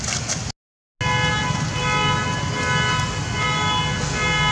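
A sustained pitched tone, several notes held at once, that shifts to new notes every half second or so, after a brief cut-out of all sound about a second in.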